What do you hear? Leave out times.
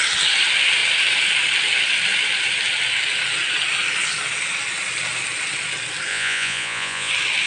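Chopped onions and tomatoes sizzling in hot oil in a nonstick frying pan.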